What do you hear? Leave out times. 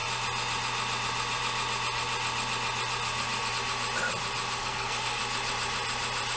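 Metal lathe running steadily while taking a turning cut on a thin-walled part: a constant motor and drive hum with several steady tones.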